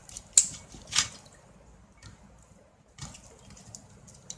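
Plastic and metal handling clicks and light scraping as a CRT's deflection yoke assembly is worked off the picture tube's glass neck. There are a few sharp clicks, about half a second in, just after a second and about three seconds in.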